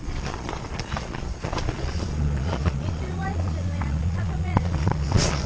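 Giant inflatable bubble ball being pushed over grass, with scattered knocks and rustles from its plastic shell. A steady low rumble starts about one and a half seconds in, with faint voices over it.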